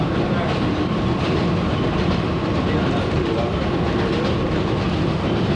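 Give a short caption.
Kawasaki R110A subway train running on elevated track, heard from inside at the front of the car: a steady rumble and clickety-clack of the wheels over the rail joints.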